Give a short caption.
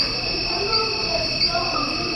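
Crickets chirping steadily: a continuous high-pitched trill with regular short chirps, over a low, indistinct background murmur.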